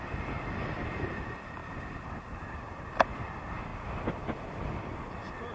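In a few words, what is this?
wind noise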